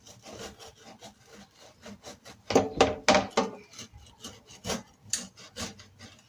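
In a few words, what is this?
water tap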